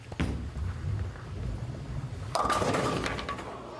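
Ten-pin bowling ball set down on the lane with a knock, rolling with a low rumble for about two seconds, then striking the pins with a loud crash that rings and fades.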